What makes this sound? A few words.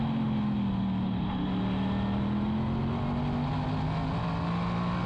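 race car engine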